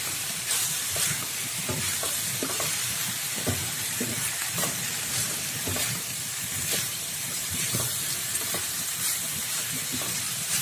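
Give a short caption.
Spatula stirring fried tempeh and peanuts in a wok, scraping and knocking against the pan at irregular intervals over a steady sizzle.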